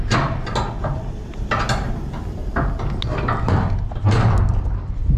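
Corrugated sheet-metal gate being handled at its latch: a series of sharp metallic knocks and rattles, the loudest about four seconds in, over a steady low rumble.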